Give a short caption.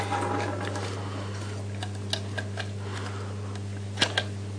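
Scattered small plastic clicks and knocks.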